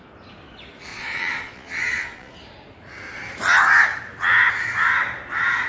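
Crows cawing, about six calls in short runs starting about a second in, the loudest in the middle. These are alarm calls of crows agitated by a cat close to their nest.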